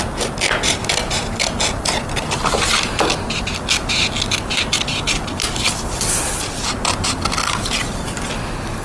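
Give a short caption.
Fine-tip scissors snipping through patterned scrapbook paper: a faint run of short, irregular cuts with scattered sharper clicks.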